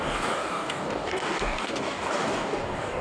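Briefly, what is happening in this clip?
Shallow river flowing and rippling over a pebble bed, with a few light clicks.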